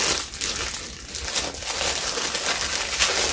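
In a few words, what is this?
plastic bag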